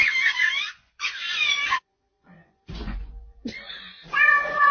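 A pet animal's cries: two short wavering calls, a few low knocks about three seconds in, then one long, steady, high-pitched call near the end.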